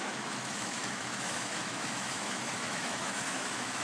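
Monster truck engines running, a steady loud din without clear revs or crashes.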